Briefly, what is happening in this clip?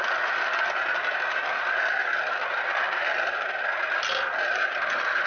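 Marbles rolling round the red plastic spiral funnels of a marble run, a steady rolling whir. About seven sharp clacks come at irregular moments as marbles drop through the funnel holes and strike the marbles piled in the bowl below.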